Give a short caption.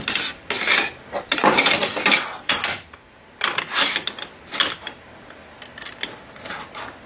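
Metal miter gauge fence parts being handled on a table saw's steel top: scattered clicks and knocks.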